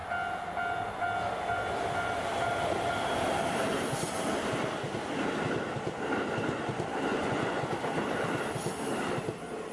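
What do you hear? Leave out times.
Keisei 3000-series electric commuter train approaching and passing.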